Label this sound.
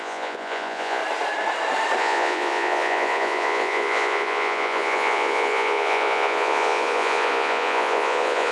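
electric train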